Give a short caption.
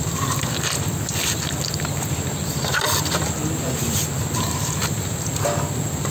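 Light knocks and clicks of short PVC pipe pieces being handled and laid into wet mud by hand, a few separate sharp ones.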